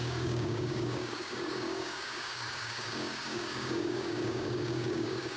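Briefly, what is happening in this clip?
Corded jigsaw running and cutting through a thin plastic storage bin.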